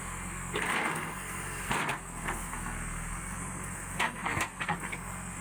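JCB backhoe loader's diesel engine running steadily while the backhoe digs, with irregular knocks and scrapes from the bucket and arm working in the dry, stony soil.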